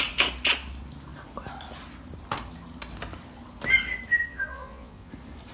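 A cat's short, high-pitched chirp about four seconds in, sliding down in pitch, after a few light clicks in the first second.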